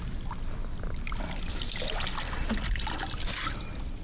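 Water splashing as a hooked smallmouth bass is scooped into a landing net, with light knocks of gear against the boat. About three seconds in comes a short rush of water pouring off the net as it is lifted from the river.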